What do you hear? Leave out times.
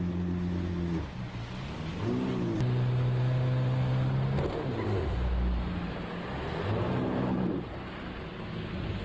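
Yamaha WaveRunner FX jet ski engine at low speed.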